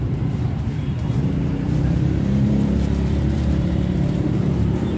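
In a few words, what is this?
vehicle engine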